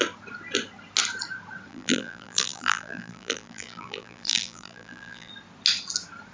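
Close-miked mouth sounds of someone chewing: scattered wet clicks and smacks of the lips and tongue, with a few sharper clicks spread through.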